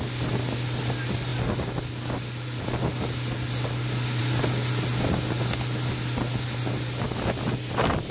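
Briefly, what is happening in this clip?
Mercury outboard motor running at speed with a steady low drone, mixed with wind on the microphone and the rush of the wake.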